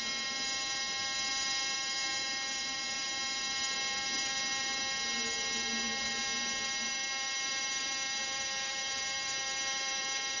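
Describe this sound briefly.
TIG welder arc buzzing steadily as a bead is run along a hairline crack in an aluminium boat hull, the AC arc used for aluminium giving an even, high buzz.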